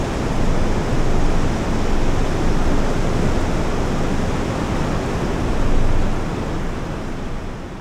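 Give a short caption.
Surf from waves breaking offshore mixed with wind on the microphone: a steady rushing noise that swells and eases.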